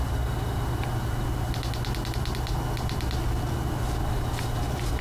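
Plastic D-pad and keys of a Nokia Surge clicking under a thumb during menu scrolling: a few single clicks, a quick run of about ten clicks in the middle, then two more near the end, over a steady low hum.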